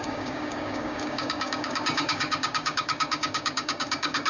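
Metal lathe running steadily while the tool turns the rim of a cast wheel. About a second in, the cut sets up a fast, even scraping pulse, about eight a second, that grows louder.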